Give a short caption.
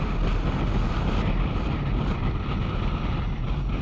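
Steady wind rushing over an action camera's microphone on a moving motorcycle, with the bike's engine and tyre noise running underneath.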